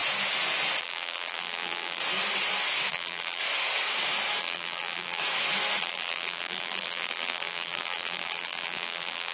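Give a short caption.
The router on a CNC Mogul machine runs at speed while its bit cuts into a cedar fence board. It makes a steady, high-pitched whine over a continuous cutting hiss.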